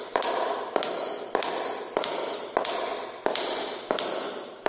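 Regular sharp double clicks, about one pair every 0.6 seconds, over a steady hiss and a faint high steady tone.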